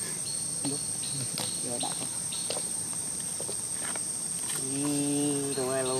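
Insects chirring steadily on one high pitch, with short repeated chirps over it. About four and a half seconds in, a low drawn-out voice is held for over a second and rises at its end.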